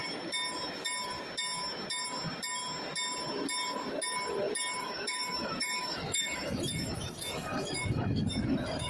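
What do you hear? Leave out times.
Level-crossing bell ringing in rapid, even strokes while a freight train rumbles past over the crossing.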